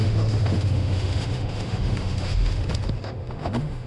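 Clear plastic packaging bag crinkling and rustling as it is pulled off a printer, with many small crackles, growing quieter near the end.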